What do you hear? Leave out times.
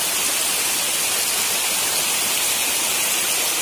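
Floodwater rushing and churning as it spills across a road in foaming rapids: a steady, loud rushing that shifts a little in tone several times.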